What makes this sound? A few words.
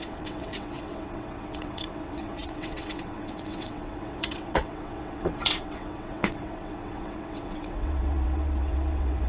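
toy car handling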